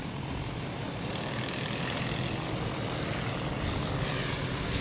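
Hummel UltraCruiser ultralight flying past overhead, its propeller and Volkswagen-conversion four-stroke engine running steadily, getting a little louder near the end.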